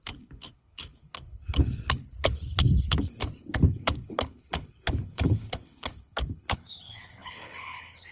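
Metal wire whisk beating a thick butter-and-milk mixture in a glass bowl, the wires clicking against the glass about three times a second with soft thuds of the batter. The whisking stops near the end, leaving birds chirping.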